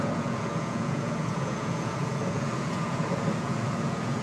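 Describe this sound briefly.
Loaded concrete mixer truck's diesel engine running steadily, with a faint high whine that rises and falls.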